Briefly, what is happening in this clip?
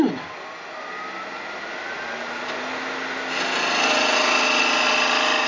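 Wood lathe motor spinning up with a rising whine.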